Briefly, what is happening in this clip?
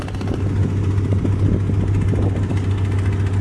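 Diesel engines running.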